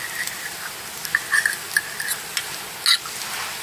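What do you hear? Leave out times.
A metal fork clicking and scraping against a small cast-iron skillet as a fried egg is turned in it over a campfire.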